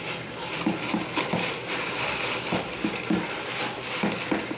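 Wood-shaving hamster bedding being stirred, a faint rustle broken by a string of soft, irregular taps and clicks.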